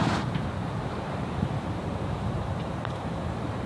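A single sharp click of a putter striking a golf ball about three seconds in, over a faint steady outdoor background.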